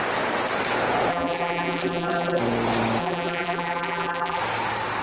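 Twin-engine jet airliner's engines at takeoff power as it begins its takeoff roll: a steady heavy rush of jet noise with a low hum, swelling in the middle and easing slightly towards the end as the plane moves away.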